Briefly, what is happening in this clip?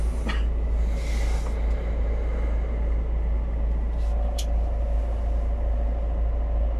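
Cab interior of a Scania P280 truck with its biogas engine running, a steady deep rumble and drone from the engine and drivetrain.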